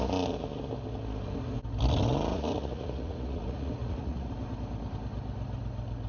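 An engine revved twice, about two seconds apart, then running at a steady idle.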